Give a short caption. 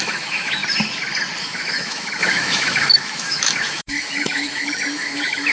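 Wild forest birds chirping and tweeting, with many short high notes repeated over and over from several birds.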